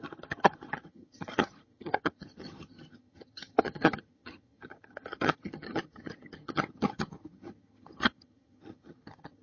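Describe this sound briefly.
Red 3D-printed plastic lock wheels being handled and fitted into their plastic housing: irregular clicks, knocks and scraping of plastic on plastic.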